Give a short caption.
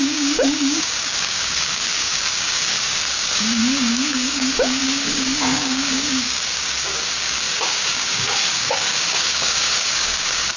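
Beef rib-finger meat sizzling in a nonstick frying pan on a portable gas burner: a steady frying hiss with a few light clicks of metal tongs against the pan.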